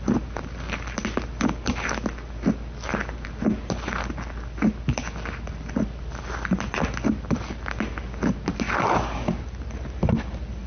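Fluffy slime being poked and pinched in a plastic tub: irregular small pops and crackles, with the last one about ten seconds in, after which it falls quiet as the slime is stretched.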